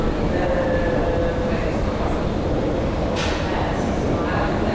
Giardini della Canapina, Via Canapina, Perugia, Italia - la cupa escalators
sounds of the escalators
22 May, ~16:00